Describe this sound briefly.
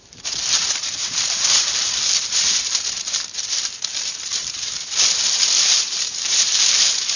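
Plastic rubbish bags crinkling and rustling as they are pulled open and rummaged through by hand.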